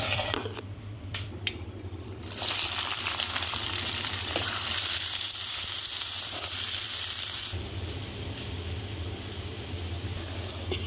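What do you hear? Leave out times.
Vegetables (sliced onions and bitter gourd) sizzling in hot oil in a wok, with stirring from a slotted spatula.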